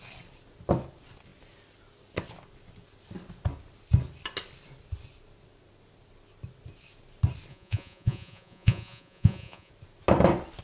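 Wooden rolling pin knocking and thudding on a kitchen worktop while yeast dough is rolled out, about a dozen irregular knocks with soft rolling and rubbing between them.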